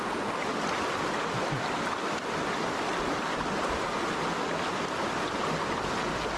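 Steady rush of a shallow river flowing, with water splashed by a person sitting in it.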